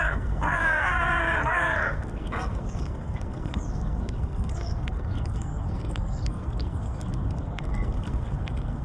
Tempelhofer Feld, Berlin - dun crows
Berlin, Templehofer Feld, historic airport area, Dun crows picking food, starlings in tree behind
(SD702, AT BP4025)
Berlin, Germany, 22 December, 15:25